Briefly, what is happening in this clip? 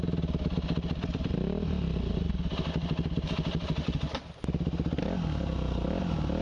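Dirt bike engine running while being ridden.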